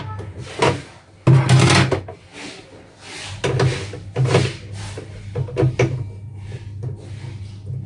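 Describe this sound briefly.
Screwdriver and hands working on the plastic housing of a CNY portable embroidery machine: scattered clicks, knocks and plastic rattles as the side cover's screws are undone and the cover is taken off.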